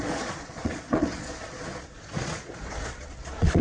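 Handling noise from individually wrapped cookie packs and their cardboard variety box: a steady rustling hiss with a couple of light knocks about a second in and a louder run of knocks near the end, as the spilled packs are gathered up.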